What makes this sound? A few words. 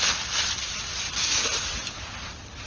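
plastic bag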